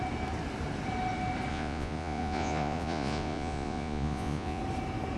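Steady low rumble of machinery with a faint high hum that breaks off and comes back every second or so.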